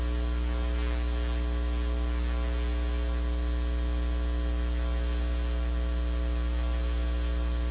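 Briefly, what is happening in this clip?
Steady electrical mains hum with a buzzy stack of overtones on the sound system's audio line, unchanging throughout.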